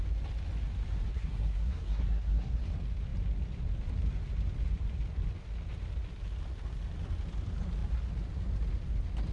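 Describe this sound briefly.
Steady low road rumble and wind buffeting inside a moving car's cabin as it drives a dirt road.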